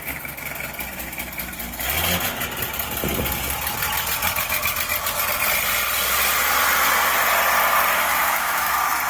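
1969 Chevrolet C50 truck's engine idling steadily. It gets louder about two seconds in.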